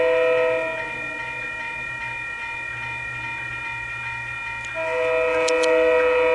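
Approaching train sounding its horn in two long blasts, each a chord of several notes lasting about a second and a half; the second starts about five seconds in. A steady rumble and hum from the train runs underneath.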